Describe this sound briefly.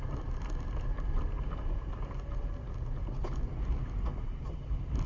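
Car on the move, heard from inside: a steady low rumble of engine and tyres on a wet, slushy road.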